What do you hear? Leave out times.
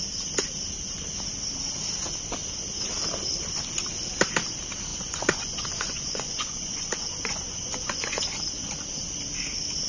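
Steady high-pitched chorus of night insects, crickets among them, with scattered light clicks and taps here and there.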